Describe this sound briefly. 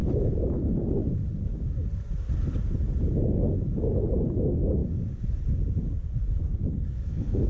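Wind buffeting a GoPro Hero5 Black's microphone during a slow ski run downhill, a rough, uneven rumbling noise with the skis sliding over snow underneath.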